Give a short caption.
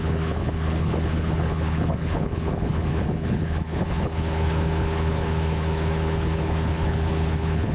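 Outboard motor driving a small fibreglass speedboat at a steady cruising speed, its hum holding one pitch throughout, with wind buffeting the microphone.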